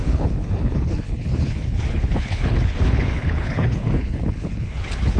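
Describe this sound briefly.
Wind buffeting a helmet-mounted action camera's microphone on a fast mountain-bike descent, a loud, continuous rumble, with tyre noise on dirt and a few sharp clicks and knocks from the bike.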